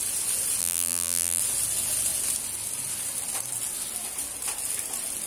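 Beef-and-potato kebab patties sizzling on a grill grate over a charcoal and wood fire: a steady hiss with a few faint pops.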